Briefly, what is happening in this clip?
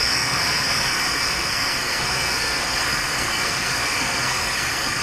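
Glassworking bench torch flame hissing steadily at full burn.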